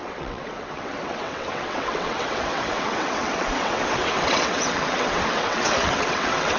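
Shallow creek water rushing and babbling over rocks right by the microphone, a steady wash that grows slowly louder.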